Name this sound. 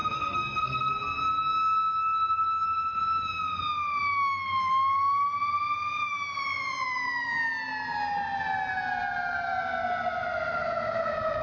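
siren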